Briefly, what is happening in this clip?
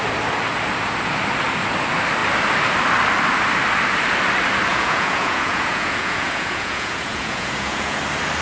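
Boeing 747-400 freighter's four Rolls-Royce RB211 jet engines running on the landing rollout.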